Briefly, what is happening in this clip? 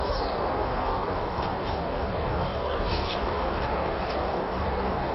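Outdoor ambience: a steady background hiss and low rumble, with faint bird chirps a few times.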